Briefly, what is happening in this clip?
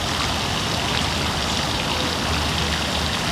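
Steady, even rushing noise, like running water.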